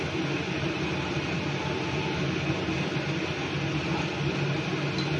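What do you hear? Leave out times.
Steady mechanical drone with a low hum underneath, even throughout, with no distinct knocks or clatter.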